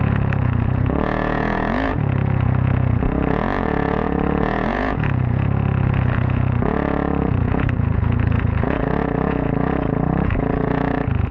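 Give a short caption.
Single-cylinder four-stroke dirt bike engine, a Suzuki DR-Z400S bored out to 440 with a full Yoshimura off-road exhaust, riding off-road, its pitch rising and falling again and again as the throttle opens and closes through the gears.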